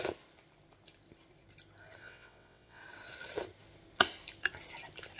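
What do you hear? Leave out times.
Sipping and slurping soup broth from a metal spoon, and chewing.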